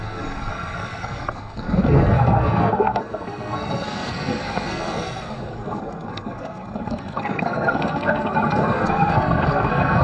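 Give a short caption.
Scuba diver breathing through a regulator underwater: two hissing inhalations with a whistling tone, alternating with loud bursts of gurgling exhaled bubbles.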